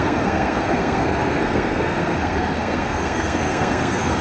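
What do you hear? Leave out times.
Steady, even wash of sea surf breaking along a flat sandy beach.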